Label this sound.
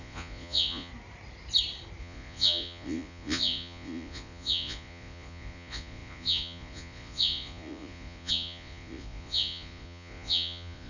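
bird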